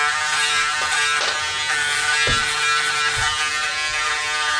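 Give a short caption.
Braun Series 7 electric foil shaver running with a steady buzz as it is passed dry over neck and sideburn stubble, with a few sharp ticks along the way.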